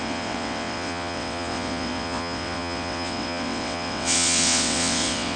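Two F40PH-2 diesel locomotives, 16-cylinder two-stroke engines, running steadily as the train pulls out: a continuous engine drone with a thin high whine over it. About four seconds in, a loud hiss of released air lasts about a second.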